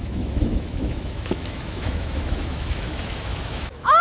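A steady, deep rumble under an even hiss, with a faint tick about one and a half seconds in: the soundtrack's ambience of a wreck.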